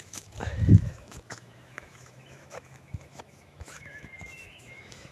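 Footsteps and rustling on a pine-needle forest floor, mixed with knocks from handling the phone, the loudest a dull thump about half a second in.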